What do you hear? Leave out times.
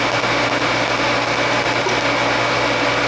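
TIG welding on a steel test piece.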